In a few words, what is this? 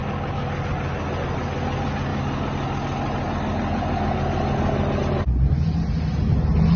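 pickup truck engine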